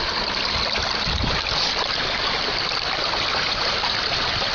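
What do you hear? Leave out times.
Shallow river water running and trickling steadily, with a few brief low thumps from handling close to the water.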